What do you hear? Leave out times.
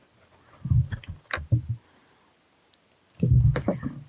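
Small knocks and clicks from handling a black plastic enclosure on a cutting mat while small magnets are pressed into the holes in the case.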